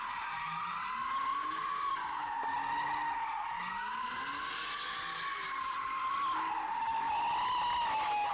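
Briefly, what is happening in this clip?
A car doing donuts: the spinning tyres give one continuous, slightly wavering screech.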